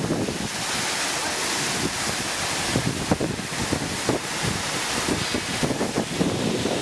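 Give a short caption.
High-pressure water jets of a drive-through truck chassis washing machine spraying hard against a truck: a loud, steady rushing hiss of water.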